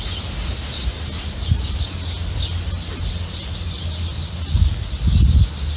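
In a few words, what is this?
wind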